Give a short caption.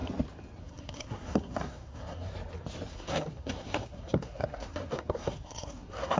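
Large cardboard box being tipped over, laid on a table and handled open: irregular scraping, rubbing and knocking of cardboard.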